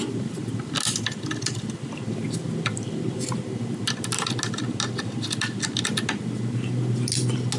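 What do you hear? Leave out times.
Nut driver turning in the carburetor mounting bolts on a Briggs & Stratton mower engine: scattered, irregular light clicks and ticks of tool and bolt on metal.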